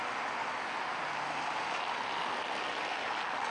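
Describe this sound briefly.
Steady city street noise of road traffic and trams, swelling and easing as vehicles pass.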